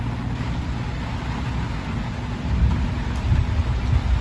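Thunderstorm: rain falling steadily with a low rumble of thunder underneath, which swells again about two and a half seconds in.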